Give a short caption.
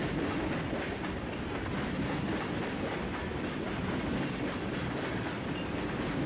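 A CSX freight train's cars, mostly tank cars with a coil car and a boxcar, rolling steadily past: a loud, continuous noise of steel wheels running on the rails.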